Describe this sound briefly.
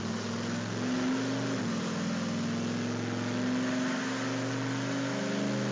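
347 small-block Ford V8 stroker in a Ford Ranger trophy truck, running on a chassis dyno. It runs steadily at a low speed.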